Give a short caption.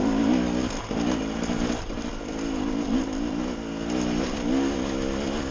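Dirt bike engine under way, its revs rising and falling as the throttle is opened and eased off.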